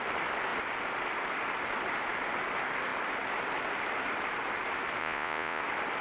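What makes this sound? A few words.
applause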